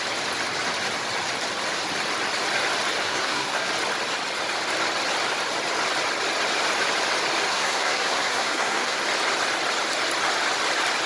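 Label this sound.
rain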